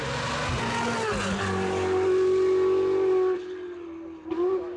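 Novitec-tuned Ferrari 488 Spider with straight-pipe exhaust, its twin-turbo V8 accelerating hard as it pulls away: a loud, high, steady note that drops off about three and a half seconds in, with a short burst of revs near the end.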